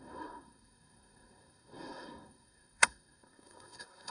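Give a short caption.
A shooter's slow breaths while he aims.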